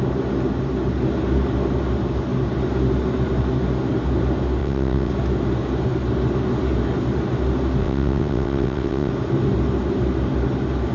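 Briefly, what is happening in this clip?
Turboprop airliner's engine and propeller running steadily, heard from inside the cabin: an even drone made of several low, steady hum tones, with the aircraft standing on the runway before its take-off roll.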